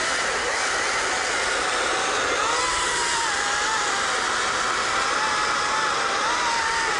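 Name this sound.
chainsaw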